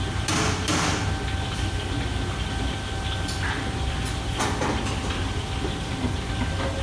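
Steel wok set down on a commercial wok range: two loud metal clanks about half a second apart, then a few lighter knocks of metal on metal. Under them the steady low rumble of the kitchen's extractor hood and burners.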